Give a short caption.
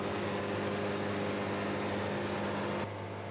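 Hydraulic band sawmill sawing through a spalted ambrosia maple log, its engine running steadily under load with the hiss of the blade in the wood.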